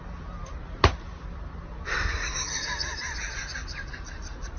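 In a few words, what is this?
hand tap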